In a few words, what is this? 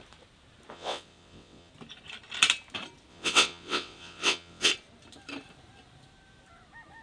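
pouring water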